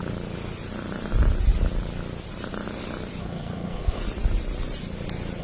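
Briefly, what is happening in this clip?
Domestic tabby cat purring steadily close to the microphone while being stroked.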